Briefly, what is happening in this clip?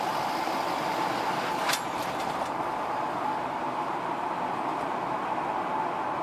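Steady road and engine noise of a car cruising on an expressway, heard from inside the cabin by a dashcam.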